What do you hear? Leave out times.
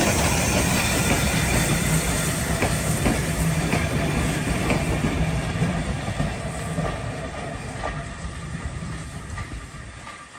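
A steam-hauled train of vintage carriages rolling past close by, its wheels clicking over the rail joints over a steady rumble.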